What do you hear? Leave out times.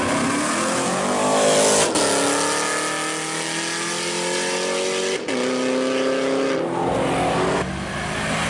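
Chevrolet C8 Corvette's V8 accelerating hard away, exhaust rising in pitch and dropping back several times as it shifts up through the gears.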